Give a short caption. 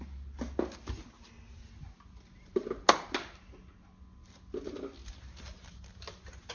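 A handful of irregular knocks and taps.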